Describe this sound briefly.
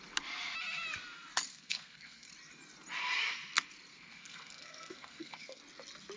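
A surface lure being retrieved across still river water.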